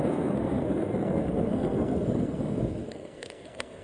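Wind buffeting the camera's microphone on a moving blokart, a loud low rumble that drops away about three seconds in. A few sharp ticks come near the end.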